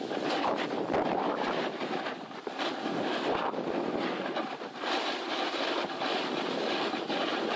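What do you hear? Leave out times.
Snowboard edges and base scraping over hard-packed groomed snow while riding downhill, with wind on the microphone. The scrape rises and falls in loudness unevenly.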